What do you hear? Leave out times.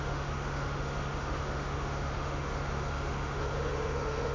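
Double-decker bus engine idling while stationary, a steady low hum heard from the upper deck.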